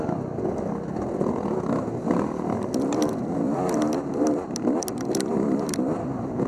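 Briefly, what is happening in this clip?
Motorcycle engine revving up and down repeatedly as it is ridden.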